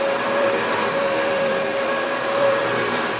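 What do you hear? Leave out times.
Vacuum cleaner running steadily: a rush of air with a constant motor whine, wavering slightly in level.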